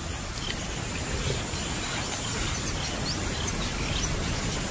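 Bush ambience: a steady low rumble and a thin high steady hiss, with a few faint short bird chirps.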